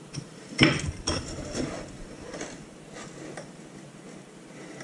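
A potted plant set down on a hard surface with a knock about a second in, followed by a few light clinks and taps as the pot is shifted into place.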